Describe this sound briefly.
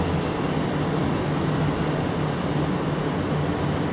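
Steady low mechanical hum over an even background hiss, unchanging throughout.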